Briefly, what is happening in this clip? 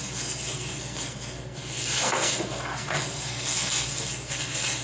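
A plastic packaging bag rustling and crinkling as it is pulled open by hand and a boxed phone is slid out, over a steady low hum.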